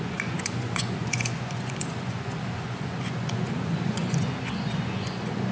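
Irregular small clicks and ticks of a pick tool working the terminal pins and locking clips out of a plastic throttle-by-wire harness connector. A steady low hum runs under them.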